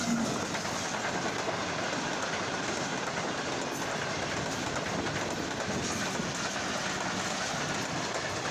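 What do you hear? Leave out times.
Express passenger train passing at speed close by.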